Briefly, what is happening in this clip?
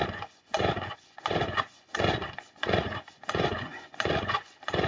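Vintage Stihl 045 AV two-stroke chainsaw being pull-started over and over.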